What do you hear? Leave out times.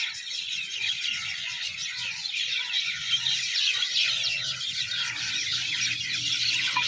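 Many birds calling at once in a dense, continuous chorus of overlapping high calls.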